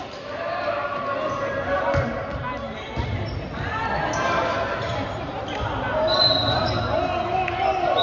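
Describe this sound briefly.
A volleyball rally in a gym: the ball is served and struck and hits the floor, while players and spectators call out, all echoing in the large hall.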